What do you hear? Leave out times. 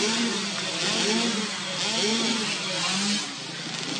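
Motocross dirt bike engines running at the track.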